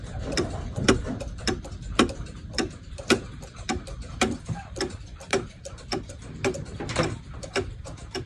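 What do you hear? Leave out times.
An antique cuckoo clock ticking steadily, the escapement of its brass movement beating evenly while the clock runs on test.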